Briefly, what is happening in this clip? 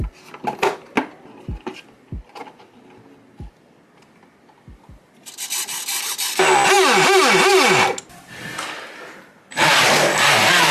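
Scattered clicks and knocks as a 3D-printed plastic deck is fitted onto the boat hull.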